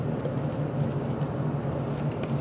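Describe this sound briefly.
Steady low hum with scattered light clicks and handling noises.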